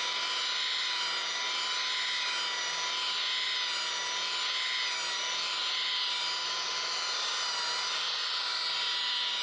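Electric rotary polisher running steadily at about 1400 RPM, its wool compounding pad working over car paint, with a constant motor whine.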